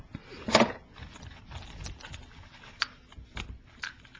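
Plastic packaging being handled: a clear plastic bag of small vinyl repair-compound pots crinkling and rustling as it is taken out of the kit, with a few sharp light clicks and taps. The loudest rustle comes just under a second in.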